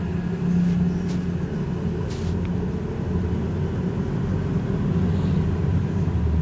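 Vacuum pump of an RMB Forward edge laminating machine running with a steady low hum, drawing down the chamber vacuum as a lamination cycle bonds new glass onto a phone LCD.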